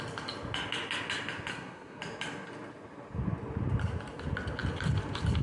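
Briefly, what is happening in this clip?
Steel spoon stirring and scraping a thick gram-flour and curd paste in a small stainless-steel bowl, with quick light clinks of metal on metal.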